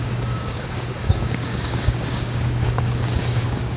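Steady low hum of an engine running somewhere in the background, with a few soft crunches of footsteps in deep snow about a second apart.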